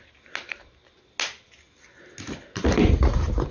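Small plastic clicks of a Motorola Razr flip phone's battery cover being fitted back on, with one sharp snap about a second in. Then a short stretch of rustling and knocking as the next phone is picked up out of a cardboard box.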